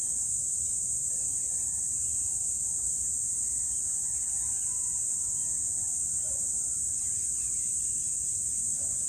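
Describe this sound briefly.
A steady, high-pitched insect chorus, with faint distant rooster crows and other bird calls scattered through it.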